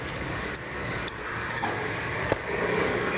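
Steady background noise with a few faint, scattered clicks. A brief dropout comes near the end.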